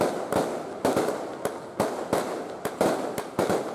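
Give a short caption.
Fireworks going off in a dense, continuous barrage.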